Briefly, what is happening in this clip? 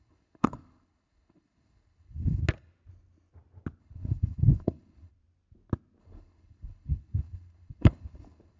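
Irregular clicks, knocks and low thumps of a folder being opened and handled at a lectern close to its microphone, with a few sharp clicks standing out.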